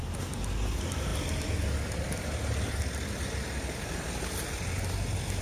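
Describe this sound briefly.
Road traffic on a city street.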